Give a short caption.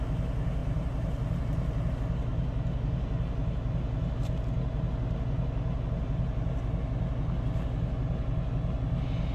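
GE WDG-4G diesel-electric locomotive's 12-cylinder engine idling with a steady low hum.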